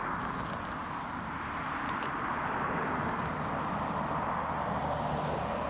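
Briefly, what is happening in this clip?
Steady roar of jet airliner engines mixed with road traffic noise.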